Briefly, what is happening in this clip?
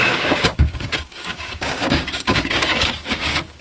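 A sheet of OSB scraping, rubbing and knocking against a wooden shelf frame as it is tilted and slid into place by hand. After a short scuff.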